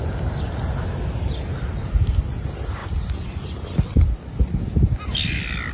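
Steady high-pitched chorus of insects, with low bumps of wind or handling on the microphone and a short bird call about five seconds in.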